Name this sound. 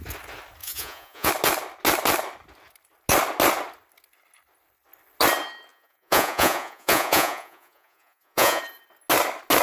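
pistol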